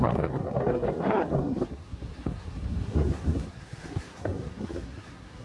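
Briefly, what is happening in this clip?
Strong storm wind blowing across a phone's microphone in loud gusts, with quieter lulls between the surges.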